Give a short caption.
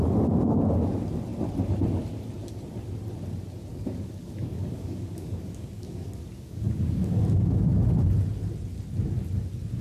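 Thunder rumbling over light rain.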